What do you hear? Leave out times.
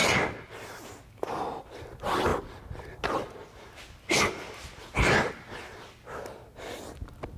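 A man breathing hard under exertion.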